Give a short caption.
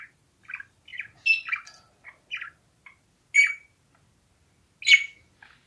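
A budgerigar singing.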